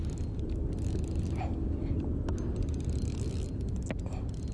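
Spinning reel being cranked to bring in a hooked, fighting bass, with the reel's gears and handle clicking and rattling in quick clusters. A steady low rumble of wind on the microphone lies underneath.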